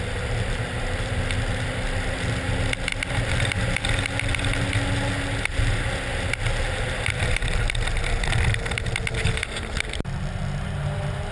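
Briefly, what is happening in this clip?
Pickup truck on a Sno Trex rubber track system driving, heard from outside the truck's body: a steady low rumble with a drone that slowly rises and falls in pitch.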